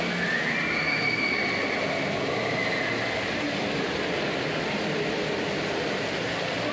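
Steady rushing of water jets and sprays from a water-park splash play structure, with a few faint high shouts in the first three seconds.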